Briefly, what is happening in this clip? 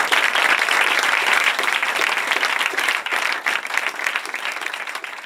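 Audience applauding, many hands clapping at once.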